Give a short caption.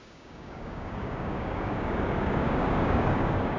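Sea waves washing in: a rushing surge that ebbs away.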